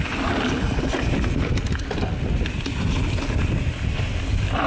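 Wind buffeting the action camera's microphone over the rumble of mountain bike tyres rolling fast on a dirt trail. A few sharp rattling clicks from the bike come about two seconds in.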